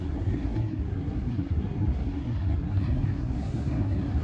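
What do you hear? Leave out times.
Steady low rumble of a vehicle driving on a road, heard from inside the cabin: engine and road noise.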